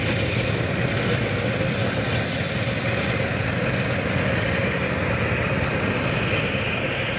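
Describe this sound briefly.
Backhoe loader's diesel engine running steadily.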